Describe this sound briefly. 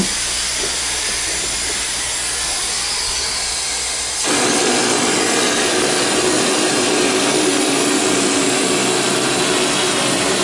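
Drywall texture hopper gun spraying joint compound with compressed air for a knockdown texture.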